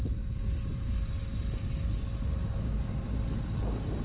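Wind buffeting the microphone, heard as a steady low rumble, with a faint steady hum above it.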